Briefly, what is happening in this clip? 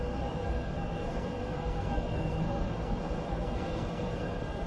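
MTR S-train (Alstom Metropolis electric train) running, its Alstom Optonix traction inverter and motors giving steady whining tones over wheel and rail noise.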